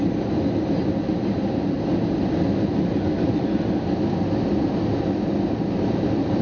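Steady cabin noise of an Airbus A320 on short final approach, heard inside the cabin: engine hum and airflow over the wing.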